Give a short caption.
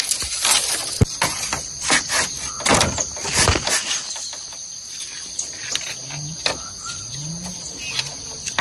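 Bamboo poles and split slats clacking, knocking and rustling as a fence is tied and fitted together by hand, in irregular clatters. A steady high drone of insects runs underneath, with a few short bird chirps.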